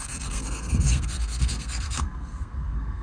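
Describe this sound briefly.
Wooden pencil scratching across paper as lines are drawn: a few short quick strokes.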